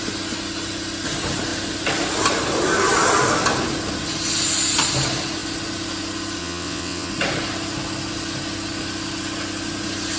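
Jug palletizer running: a steady electrical hum from its drives, swelling as the gantry moves the gripper head, with a few sharp clicks and a brief hiss of air about halfway through as the gripper works at the pallet.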